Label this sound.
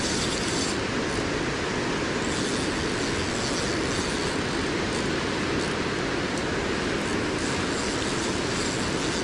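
dam waterfall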